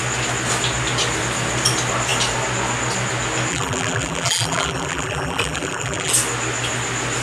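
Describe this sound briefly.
Spoons and forks clinking against ceramic soup bowls as people eat: a few scattered clinks.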